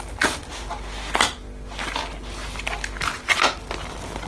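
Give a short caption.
Scissors snipping and plastic packaging crinkling, in scattered sharp clicks and rustles at irregular intervals, as the threads sewing a doll's hair to the plastic packaging insert are cut.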